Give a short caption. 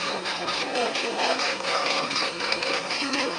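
Electric mixer grinder with a stainless-steel jar running steadily, a continuous motor noise with a steady hum.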